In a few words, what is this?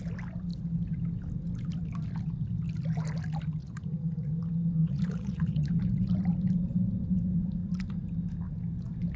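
drone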